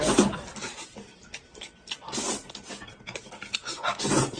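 A man eating noodles, slurping and chewing, in three short bursts about two seconds apart.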